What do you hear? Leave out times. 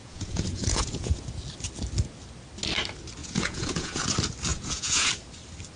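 Paper leaflets and cardboard packaging being handled: several short rustles and scrapes of paper and card.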